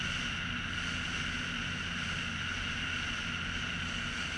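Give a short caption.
Small boat's motor running steadily under way, a constant hum with a higher steady whine over the rush of water and wind.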